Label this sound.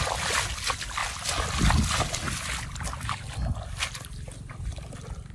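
footsteps in water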